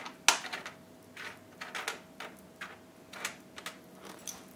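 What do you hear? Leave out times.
Hard square pretzels clicking and rattling against a metal baking sheet and against each other as they are picked up and rearranged by hand. The taps are irregular and light.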